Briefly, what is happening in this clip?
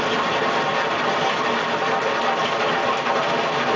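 Simex T600 cutting wheel on a Mustang 2076 Turbo skid steer grinding a trench through concrete, over the steady run of the loader's turbo diesel engine under load. It is one continuous, even grinding and engine noise with no breaks.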